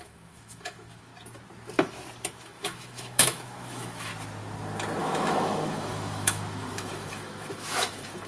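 Scattered small metallic clicks and taps of a crimped wire terminal and nut being handled and fitted onto a stud of a golf cart's forward/reverse switch, the sharpest about three seconds in, with a short rustle of wire and gloves a little past the middle. A faint steady low hum runs underneath.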